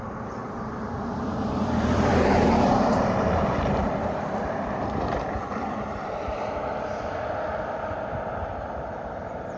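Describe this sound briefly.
A car passes close by on the road.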